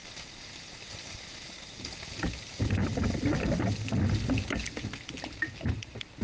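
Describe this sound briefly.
Mud, water and sticks thrown up by a buried dynamite blast in a beaver dam falling back down.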